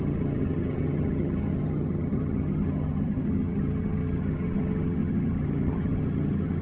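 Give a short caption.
2006 Suzuki GSX-R600's inline-four engine running at a steady speed under way.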